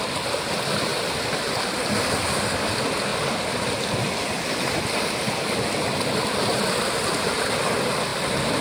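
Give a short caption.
Small sea waves washing and splashing against a rocky shore in a steady wash of surf, with an occasional louder splash.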